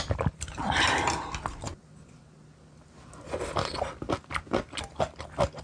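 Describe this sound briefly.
Close-miked chewing of crunchy garlic kimchi: dense, rapid wet crunches throughout. There are a few noisy slurps.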